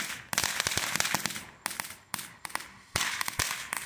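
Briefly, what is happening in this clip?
Winda 'Dancing With Ghosts' firework fountain spraying sparks with crackling stars.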